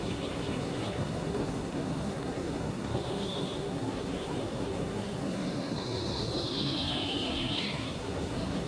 Soundscapes > Nature
Quiet forest ambience recorded
Recorded with MKH8040 and MixPRE 6 II. Looking for feedback because to me this sounds very hissy. Is it something wrong with my gear or setup or this the best this setup can do? Thanks!